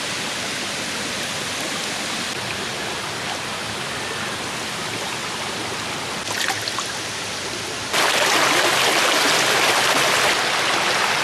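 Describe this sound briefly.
Shallow stream rushing over rocks.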